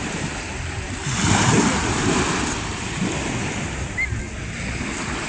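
Small sea waves washing onto the shore in a steady wash, swelling louder for about a second around one and a half seconds in. A short high chirp sounds about four seconds in.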